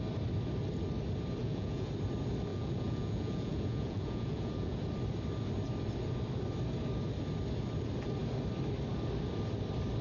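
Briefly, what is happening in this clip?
Steady cabin roar of an Embraer 190 airliner in flight, the noise of its twin GE CF34 turbofans and the airflow past the fuselage.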